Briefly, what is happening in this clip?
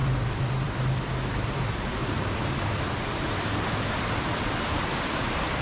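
Steady loud rush of water falling over a cascade in a mountain stream.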